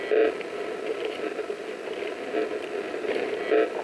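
Footsteps on the forest floor: three short scuffs in leaf litter and undergrowth, one near the start and two in the second half, over a steady low hiss.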